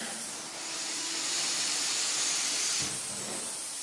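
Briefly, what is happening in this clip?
Automatic cup-filling and sealing machine running through its cycle.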